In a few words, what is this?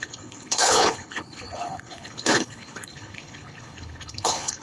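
simmering sauce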